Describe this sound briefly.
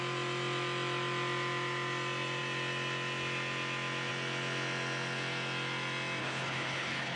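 Abrasive belt heads of an automatic welding-seam polishing machine grinding a stainless steel tank: a steady, unbroken grinding hiss over a motor hum.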